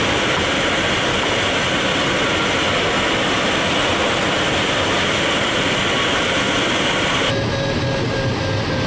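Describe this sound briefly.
Steady rush of airflow around a glider in flight, heard from the cockpit.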